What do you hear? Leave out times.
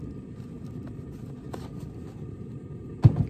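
Parts packaging being handled: a plastic bag of small parts and a cardboard parts box are turned over and opened, giving light scattered clicks, rustles and taps.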